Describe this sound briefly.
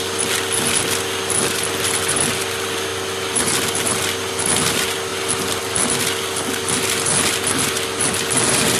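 Canister vacuum running with bits of paper crackling and rattling up through its hose.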